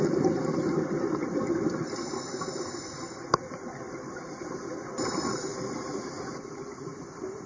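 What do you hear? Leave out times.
Scuba diver breathing through a regulator underwater.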